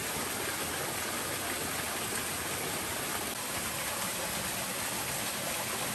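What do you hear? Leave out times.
Small waterfall pouring over boulders into a rocky pool: a steady rushing splash of water.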